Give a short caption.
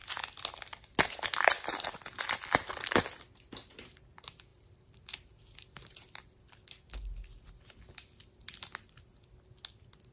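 Small plastic zip bags of soft clay being crinkled, squeezed and pulled open by hand, in irregular bursts of rustling and crackling with a few sharp clicks.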